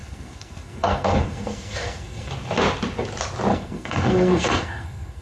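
Sharp cracks and knocks as the legs of a whole boiled snow crab are snapped and pulled off the shell and handled on a platter. The loudest cracks come in the first three seconds, with smaller clicks after.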